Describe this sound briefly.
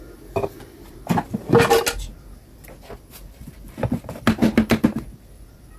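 A hand mixing and kneading soft, sticky flour-and-water wrapper dough in a clear bowl: wet squelching and slapping that comes in short bursts of quick clicks, several times over.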